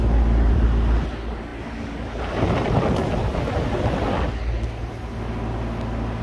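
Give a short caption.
Steady hum and rushing air of running refrigeration rack condenser fans, with heavy wind rumble on the microphone.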